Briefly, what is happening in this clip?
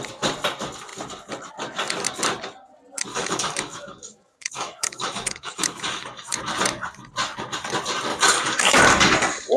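A steel wrench handle and bench under a man's full body weight, creaking and clicking irregularly as he bounces on the bar without the bolt breaking loose.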